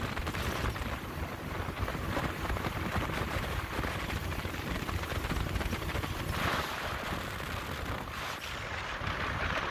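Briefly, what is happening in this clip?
Fountain 42 Lightning powerboat running across open water.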